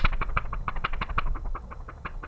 Sound effects > Objects / House appliances
Comedic wobbling. Anime.